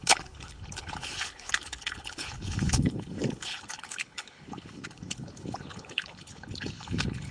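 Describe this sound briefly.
Two piglets eating wet green mash from a trough: irregular wet slurping, smacking and chewing.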